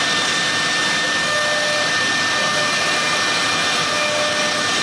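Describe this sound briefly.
A CNC door router's horizontal side-drilling spindle running at speed as its bit bores into the edge of a wooden door panel. It makes a steady high whine over a constant rushing noise.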